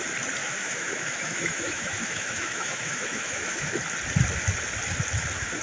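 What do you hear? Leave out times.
Creek water running steadily, with a few brief low thumps.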